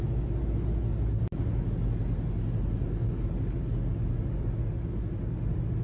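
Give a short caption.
Steady low rumble of a car driving, heard from inside the cabin: engine and tyre noise on wet pavement.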